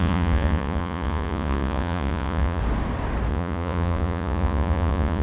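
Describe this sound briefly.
Road traffic on a city street: cars and motor scooters running past as a steady noise.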